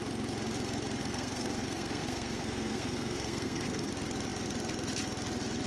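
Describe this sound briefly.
The 10 hp Kohler K241 single-cylinder engine of a 1972 Gravely Commercial 10A running steadily under load, driving a snowblower attachment through deep snow.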